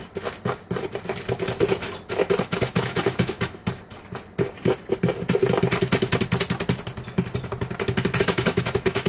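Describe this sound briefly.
Pomegranate seeds being crushed by hand inside a sealed plastic zipper bag, pressing out their juice: a dense run of small crackles and pops with the plastic crinkling.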